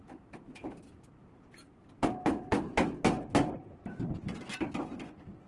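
Hammer blows on sheet-steel boat hull plates: a quick run of about seven sharp, ringing strikes, roughly four a second, starting about two seconds in, followed by a few lighter knocks.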